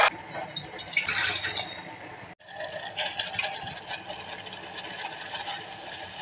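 Water heating in a steel saucepan on a gas burner: a steady hiss with faint rattling and bubbling, after a sharp metallic clatter at the very start.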